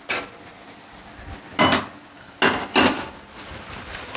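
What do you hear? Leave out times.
Stainless steel pans and a bowl being handled on a stovetop, clanking against each other and the cooktop.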